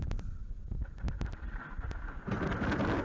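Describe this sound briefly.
Thunder from a nearby lightning storm, heard from inside a car: a deep rumble that swells into loud crackling and rolling with many sharp cracks.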